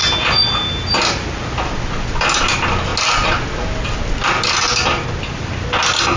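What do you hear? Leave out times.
Ratchet wrench clicking in short repeated bursts as bolts are tightened on a steel dumbbell rack.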